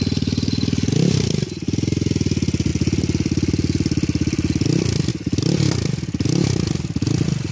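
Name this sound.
motorcycle exhaust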